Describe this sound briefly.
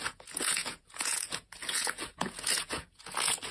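Hands squishing and pressing slime.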